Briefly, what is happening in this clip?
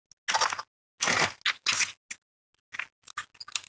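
Handling noise from hand wiring: scattered clicks and taps as wires are worked into a plastic screw terminal strip.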